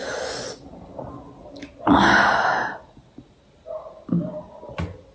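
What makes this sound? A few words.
breathing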